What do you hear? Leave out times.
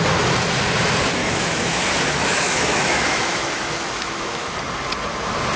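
London Midland Class 350 electric multiple unit running past along the platform: a loud rush of wheel, rail and air noise that builds and holds.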